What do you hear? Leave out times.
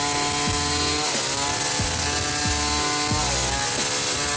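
Petrol chainsaw running at high revs while cutting through a felled tree trunk.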